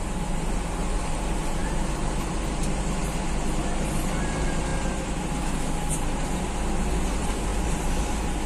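Mitsubishi-engined bus running steadily, its engine hum and road noise heard from inside the passenger cabin.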